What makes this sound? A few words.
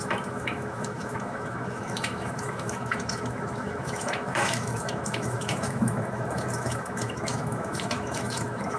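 water tap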